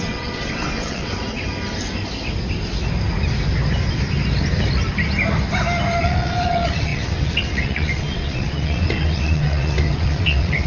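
Rural outdoor ambience: birds chirping and a steady insect drone, with a rooster crowing once about five seconds in. A low rumble grows louder from about three seconds in.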